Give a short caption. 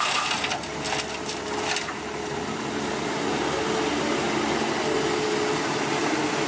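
Heavy diesel machinery running steadily.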